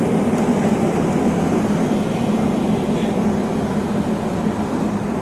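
Tram running along a city street, heard from inside the passenger car: a steady low rumble and hum.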